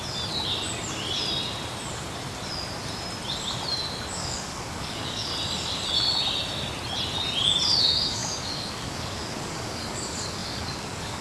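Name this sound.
songbird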